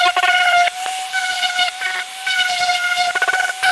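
Electric sander running with a steady high buzzing whine as it sands the edges of a foam insulation board with 40-grit paper.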